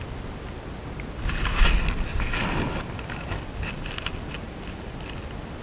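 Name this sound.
camera housing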